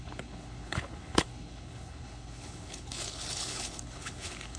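Two short, sharp clicks about a second in, the second louder, then a thin plastic shopping bag rustling and crinkling as it is handled, over a steady low background hum.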